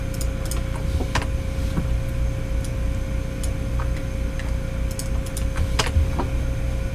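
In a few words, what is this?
computer keyboard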